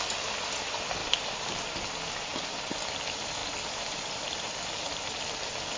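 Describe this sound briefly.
Pepper vadas deep-frying in hot oil in a kadai.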